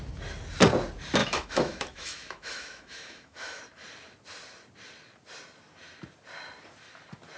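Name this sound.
thumps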